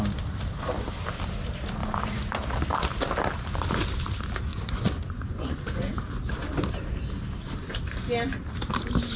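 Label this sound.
handling noise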